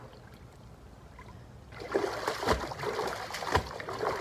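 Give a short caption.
Water splashing and sloshing in a shallow inflatable pool as feet stride and stamp through knee-deep water, in a quick uneven rhythm of splashes.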